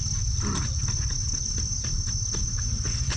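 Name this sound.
insect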